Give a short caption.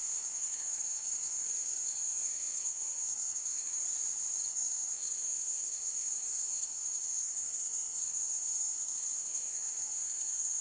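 Dense chorus of insects giving a steady, high-pitched shrill that does not let up.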